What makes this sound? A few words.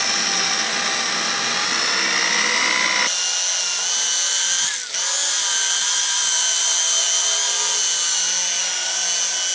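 polisher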